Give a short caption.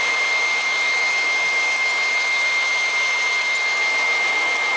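A blower running steadily with a high whine, blowing air onto a wooden whirligig to turn its propeller.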